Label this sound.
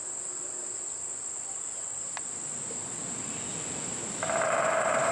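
birds and insects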